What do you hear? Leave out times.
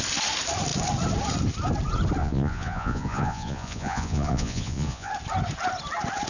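Chickens clucking in repeated runs of short notes, over a low, uneven rumble.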